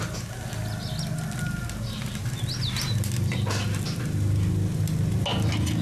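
Meat sizzling on the grate of a charcoal kettle grill, with sharp clicks of metal tongs on the grate as the steaks and pork belly slices are moved. A low engine drone from passing mopeds grows louder near the end.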